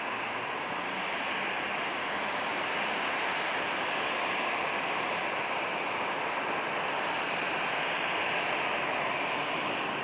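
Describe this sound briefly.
Jet airliner engines making a dense, steady noise.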